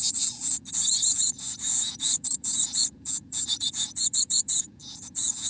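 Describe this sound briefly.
Chickadees moving inside a nest box close to the microphone.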